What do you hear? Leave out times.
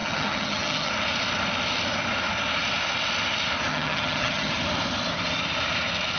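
Claas Jaguar 970 forage harvester chopping maize: its MAN V8 engine and chopper running steadily under load, loud with a steady whine, mixed with the tractor running alongside.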